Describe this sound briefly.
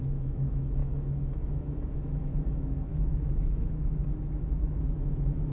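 Steady engine and road noise inside a Toyota Rush's cabin as it drives along at speed.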